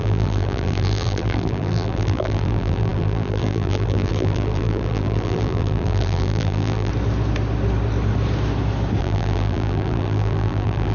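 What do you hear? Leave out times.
Debris tipped onto a hollow plastic star: four sharp clicks and taps as small hard bits such as seeds and a penny land, over a steady low hum.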